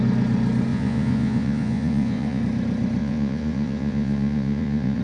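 Alfa Romeo 4C Spider's 1750 turbocharged four-cylinder engine idling steadily.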